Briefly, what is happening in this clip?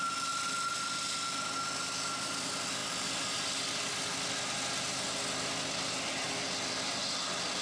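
Freight train passing while climbing a grade: diesel locomotives working hard under the steady rumble and hiss of wheels on rail.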